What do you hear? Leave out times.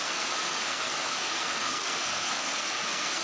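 Steady, even rushing noise like running water or a fan, with a faint steady high tone running through it; it does not change in level.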